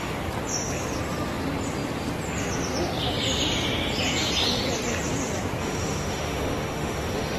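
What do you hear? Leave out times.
A bird calling with short, high, thin notes, each falling slightly in pitch, repeated irregularly over a faint, steady outdoor hiss.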